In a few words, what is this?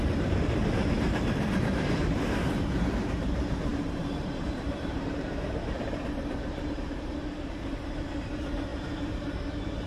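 freight train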